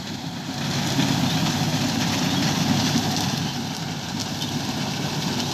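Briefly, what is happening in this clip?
John Deere 1075 combine harvester running steadily as it cuts standing wheat.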